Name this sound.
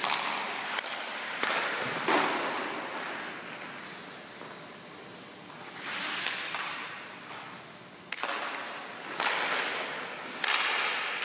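ice skates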